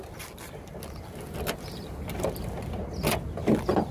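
Dust-storm wind rumbling on the phone microphone, with a handful of short sharp knocks or clicks, the loudest about three seconds in.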